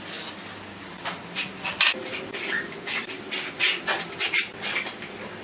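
Steel trowel scraping and tapping on wet cement render as it is smoothed: a run of short, irregular scrapes and light metallic clinks.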